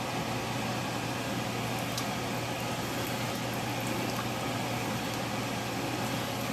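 Thinned curry gravy cooking in a nonstick pan while a wooden spatula stirs it, over a steady low hum.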